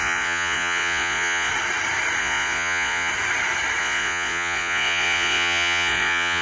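Biogas-fed single gas burner flame hissing steadily, burning at full force.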